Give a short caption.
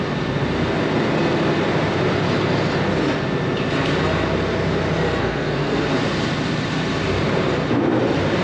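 Forklift engine running as it drives across a concrete shop floor.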